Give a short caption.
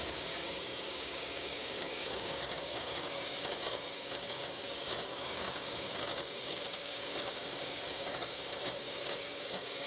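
Electric hand mixer running steadily at high speed, its beaters whipping eggs to a froth in a stainless steel bowl.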